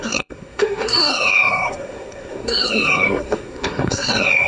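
Maine Coon kitten meowing: a brief call near the start, then three long, high calls, each falling in pitch, about a second and a half apart.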